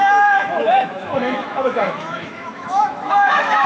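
Men shouting on a football pitch during play: one long held call near the start and another near the end, with shorter shouts and faint chatter between.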